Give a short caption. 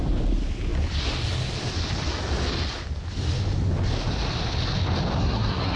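Wind buffeting the action camera's microphone, with a snowboard's edges scraping and hissing over the snow in surges as it turns.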